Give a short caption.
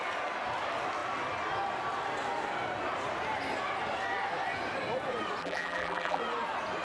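A basketball dribbling on a hardwood gym floor, short knocks repeating through a steady din of crowd chatter echoing in the gymnasium.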